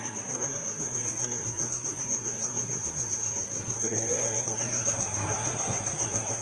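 An insect chirping steadily in a fast, even pulse, with faint handling sounds of a carbon-brush cap being fitted on an angle grinder. The handling gets a little louder about three and a half seconds in.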